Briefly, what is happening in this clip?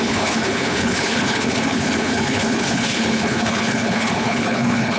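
Steady mechanical hum of kitchen equipment running.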